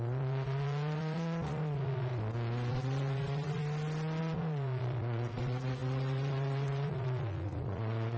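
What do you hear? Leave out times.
Honda S2000's inline-four engine, heard from inside the cabin, accelerating up through the gears: the revs climb and drop back at each of several upshifts, hold steady at a cruise.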